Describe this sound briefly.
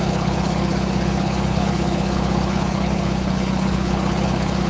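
Craftsman II garden tractor engine idling steadily and evenly, with a low, constant drone.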